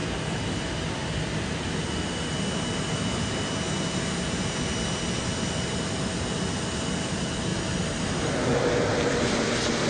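Steady jet aircraft noise: an even rush with a faint high, constant whine held throughout. About a second before the end, the sound changes.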